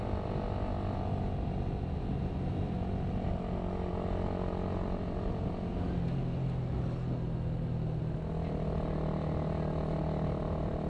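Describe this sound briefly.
Motorcycle engine and exhaust running steadily while riding, over a dense low rumble.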